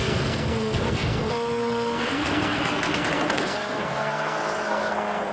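Drag-race launch of two VW Golfs at full throttle: the 2.0-litre 16V turbo engine of the 1056 hp Golf Mk1 pulls away and its pitch steps as it shifts up. A Golf Mk4 launches with tyres squealing and spinning, and near the end an engine rises and falls in pitch.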